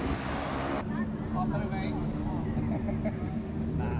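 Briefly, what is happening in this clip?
Propeller aircraft engine running close by, a loud steady noise with a low drone.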